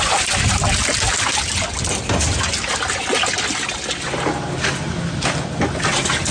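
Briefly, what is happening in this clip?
Water pouring from a hose into a concrete water trough, a continuous trickling hiss.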